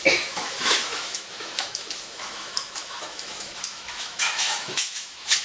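Busy classroom noise: irregular short clicks and knocks from pencils and desks, mixed with brief children's voice sounds.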